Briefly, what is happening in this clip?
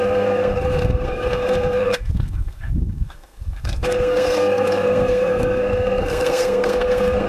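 SIP pillar drill (bench drill press) running with a steady motor hum while its bit bores holes through plywood.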